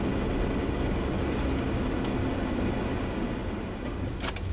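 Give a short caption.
Steady low rumble of a vehicle's engine and tyres, heard from inside the moving vehicle at low speed.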